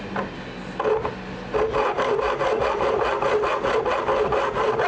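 Hand hacksaw cutting an aluminium bar: a few separate strokes to start the cut, then steady, rapid back-and-forth strokes of about four a second from about two seconds in.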